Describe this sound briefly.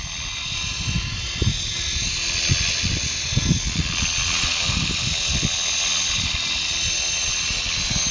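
Align T-Rex 450 Pro electric RC helicopter hovering: a steady whine from its brushless motor and rotor.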